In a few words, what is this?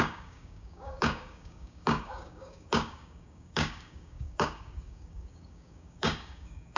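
chopping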